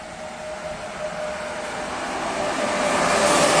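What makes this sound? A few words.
train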